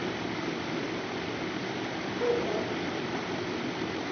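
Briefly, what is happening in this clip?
Steady rushing background noise.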